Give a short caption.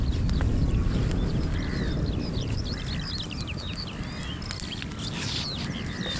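A flock of birds calling in many quick short chirps over a low wind rumble.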